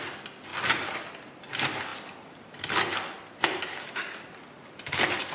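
Kitchen knife slicing through a head of green cabbage on a cutting board, shredding it in short strokes about once a second, with a brief pause about three and a half seconds in.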